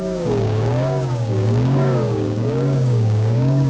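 Experimental sound-art drone: a low, buzzing pitched tone with overtones whose pitch wavers up and down in a steady, regular warble. The tone drops lower about half a second in.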